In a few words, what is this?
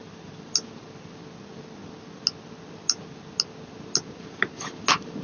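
computer mouse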